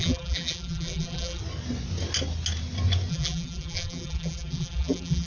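Scattered faint, light clicks and taps as the partly reassembled blender motor and its housing are handled, over a steady low hum.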